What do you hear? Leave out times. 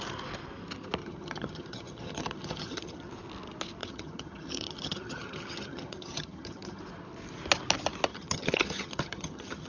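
Paper instruction leaflet rustling and crinkling as it is unfolded and handled, with scattered small clicks and taps throughout.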